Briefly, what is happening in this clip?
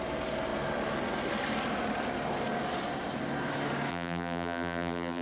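Outboard motors of small boats running steadily, a continuous engine hum with wind and water noise underneath.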